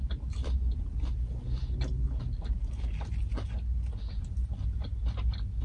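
Close-miked chewing of a McDonald's Chicken McNugget dipped in barbecue sauce: soft crunching and many small mouth clicks over a low steady hum.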